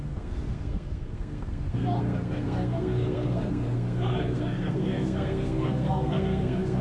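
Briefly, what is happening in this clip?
Engines running steadily: a four-wheel drive's engine and a landing barge's engines under way, the engine note changing abruptly several times.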